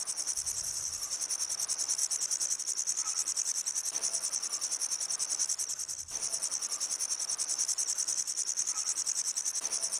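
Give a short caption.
Grasshopper stridulating: a continuous high-pitched rasp of very fast pulses.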